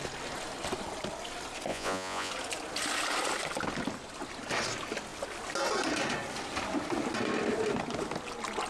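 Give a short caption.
Water splashing and sloshing in irregular bursts as cooked thin wheat noodles are drained in a plastic colander and rinsed by hand in a basin of water, with scattered clicks of plastic being handled.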